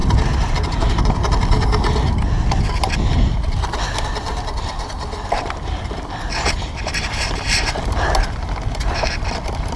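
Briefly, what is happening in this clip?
Mountain bike ridden over grass and dirt, heard from an action camera on the rider: a steady low rumble of wind and tyres.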